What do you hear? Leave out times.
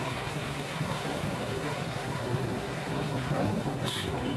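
Road traffic in a jam on a wet road: vehicle and truck engines run with a steady low hum under an even rushing noise.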